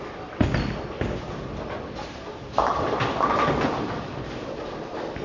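A bowling ball thuds onto the lane just after release and rolls, then strikes the pins with a sudden crash and clatter almost three seconds in that lasts about a second, over the steady din of a bowling center.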